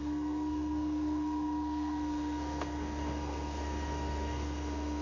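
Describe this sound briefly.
Autocar/Heil front-loader garbage truck running its hydraulic packer blade, the engine at raised revs driving the pump with a steady, constant-pitched drone.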